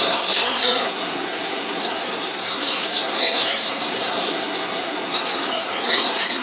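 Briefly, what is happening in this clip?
Small songbirds chirping throughout in quick, high notes.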